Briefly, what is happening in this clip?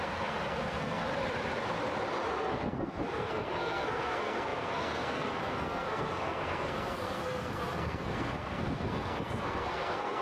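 Container freight train wagons passing close by at speed: a steady, loud rush of wheels on rail.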